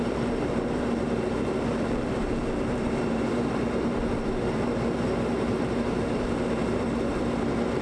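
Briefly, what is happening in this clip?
Digger-derrick truck's diesel engine running steadily, driving the hydraulics of the Terex Telelect Commander 6000 boom, with a steady droning hum.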